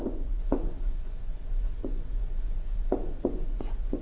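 Marker pen writing on a whiteboard: a string of short, separate strokes and taps as letters are drawn.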